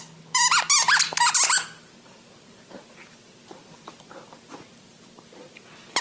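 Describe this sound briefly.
Plush skunk squeaky toy squeaking as an Akita puppy chews it.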